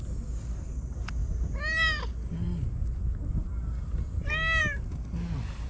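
A domestic cat meowing twice, about two and a half seconds apart, each a short call that rises and then falls in pitch. A steady low rumble runs underneath.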